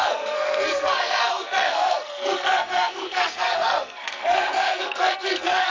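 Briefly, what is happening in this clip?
A crowd of football fans in the stands shouting and cheering together in celebration of a goal, many voices at once with brief dips between the shouts.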